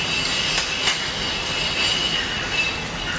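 A hand working pistachio shortbread dough in a glass bowl: a steady rubbing and scraping noise, with a thin high squeal held through most of it and a couple of small clicks about half a second in.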